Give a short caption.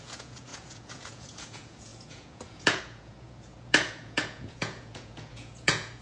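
Metal spoon clinking and scraping against a ceramic bowl as food is scooped up: sharp clicks in quick runs.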